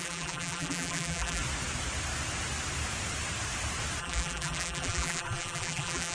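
The Hines Waterwall fountain: water sheets steadily down its tall ribbed walls and splashes into the basin at the foot, making a constant rushing noise like heavy rain.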